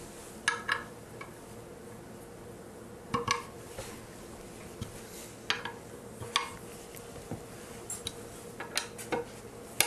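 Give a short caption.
Allen wrench working 1/2-13 socket head cap screws down into a steel vise mounting plate: irregular metallic clicks and taps as the key is seated and turned, over a steady low hum.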